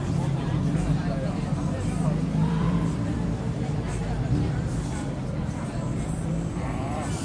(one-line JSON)
{"title": "Quiosque do Refresco, Praça Luís de Camões - A Midday Town Square Kiosk", "date": "2017-04-14 12:50:00", "description": "Having a drink in Bairro Alto, Lisbon.\nRecorded with Zoom H6.", "latitude": "38.71", "longitude": "-9.14", "altitude": "55", "timezone": "Europe/Lisbon"}